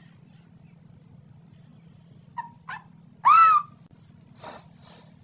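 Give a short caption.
A domestic cat meowing.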